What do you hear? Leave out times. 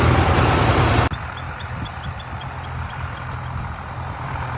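A tractor engine running steadily with a spur-winged lapwing's short, sharp alarm calls repeated over it, the bird defending its nest in front of the wheel.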